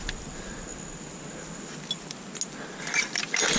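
A hand rake or digging tool working through dump soil full of rocks and broken glass: a couple of faint clinks, then from about three seconds in a run of scraping and clinking as it drags debris.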